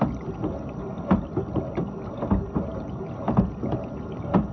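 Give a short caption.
GE dishwasher running its cycle.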